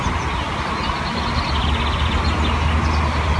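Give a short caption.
Outdoor ambience.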